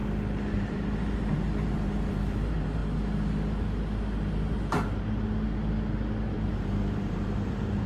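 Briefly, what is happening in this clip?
CAT 308E2 CR mini hydraulic excavator's diesel engine running steadily, its note shifting as the hydraulics take load.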